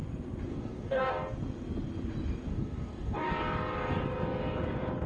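BNSF diesel locomotive's air horn sounding twice, a short blast about a second in, then a longer one of about two seconds, over a steady low rumble.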